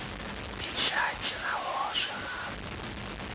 Speech > Solo speech
mystical sound, Stamp applied